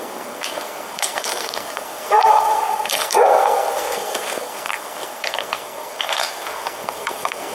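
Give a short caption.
The echo of a rifle shot dies away through the forest.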